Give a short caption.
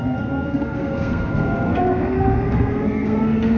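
Inside a 2015 Durmazlar İpekböceği low-floor tram.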